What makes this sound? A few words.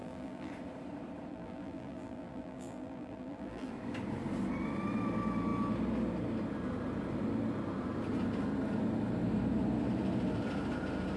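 bus engine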